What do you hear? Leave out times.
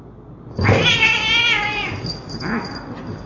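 A cat yowling in a fight with another cat.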